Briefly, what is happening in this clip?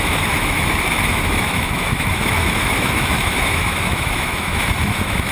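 Wind rushing over a camera microphone mounted on the outside of a moving truck, mixed with tyre and road noise.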